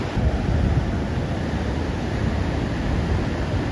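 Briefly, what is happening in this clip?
Surf breaking and washing up the beach, with wind buffeting the microphone as a steady low rumble.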